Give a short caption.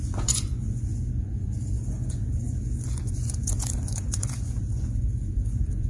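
Plastic packaging on store merchandise crinkling now and then as it is handled, over a steady low hum.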